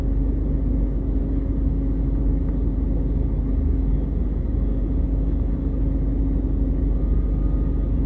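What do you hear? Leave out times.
Rear-loader garbage truck's engine running with a steady low rumble.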